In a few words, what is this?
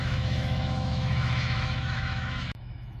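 engine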